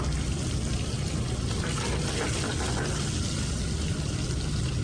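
Rockfish fillets pan-searing in olive oil: a steady sizzling hiss with light crackling.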